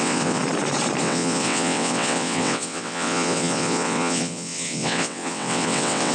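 Mountain bike descending a dirt trail: tyres rolling over loose dirt and rocks, with the bike rattling and clacking over the bumps and wind rushing on the helmet camera's microphone. The noise dips briefly just before four and a half seconds in.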